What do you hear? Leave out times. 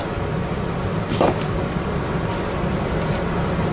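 Cucumbers being cut on a cutting board.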